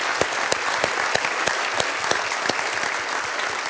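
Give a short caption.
A congregation applauding: many people clapping at once.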